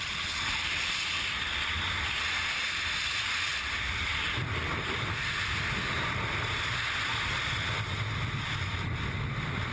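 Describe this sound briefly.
Freefall airflow rushing over a skydiver's helmet-mounted camera microphone: a loud, steady rush of wind noise, with a low buffeting rumble that swells and fades several times.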